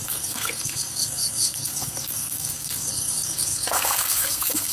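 A hooked fish thrashing at the water's surface, with a short burst of splashing about four seconds in, over a steady chorus of crickets.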